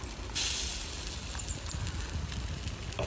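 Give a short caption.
Fish grilling on sticks over charcoal embers: a steady sizzling hiss with scattered crackles and clicks.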